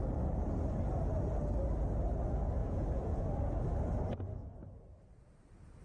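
Street ambience with a heavy, low traffic rumble. It drops off sharply about four seconds in, leaving quieter background street noise.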